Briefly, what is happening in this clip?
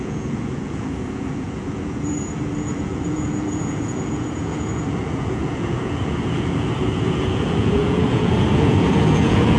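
PKP Intercity EP09 electric locomotive hauling passenger coaches slowly past at close range.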